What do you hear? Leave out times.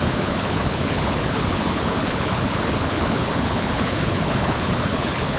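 Waterfall water pouring down in a steady, unbroken rush.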